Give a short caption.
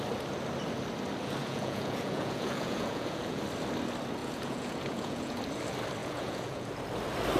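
Surf and wind buffeting the microphone, with boat engines running steadily underneath.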